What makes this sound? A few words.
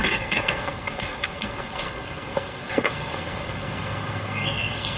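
wood knocks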